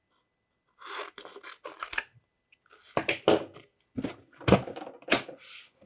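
Photographic paper being handled and divided into two strips: crisp paper rustles and sharp snaps in several short spells, starting about a second in.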